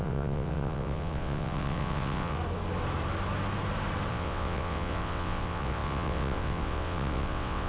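Racing truck's diesel engine running hard on the circuit, loud and steady, with the engine note shifting about two and a half seconds in.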